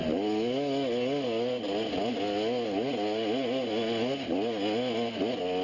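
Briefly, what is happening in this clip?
KTM 250 SX two-stroke dirt bike engine under way, revving up and down over and over as the throttle is worked.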